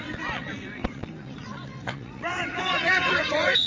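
Excited shouting voices of spectators at a youth lacrosse game, with a single sharp clack about a second in. The shouting swells in the second half and cuts off suddenly near the end.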